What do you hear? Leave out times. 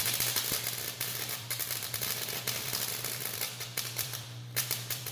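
Electric arc welder running.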